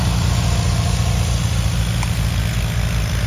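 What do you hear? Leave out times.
Garden tractor engine running steadily.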